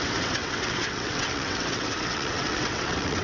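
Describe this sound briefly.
A Sonalika 745 III tractor's diesel engine driving a thresher, both running steadily.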